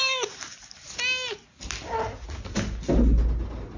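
Scottish Straight cat meowing twice, two short calls that rise and fall in pitch. Then a sharp tap and, about three seconds in, a louder low thump with rustling.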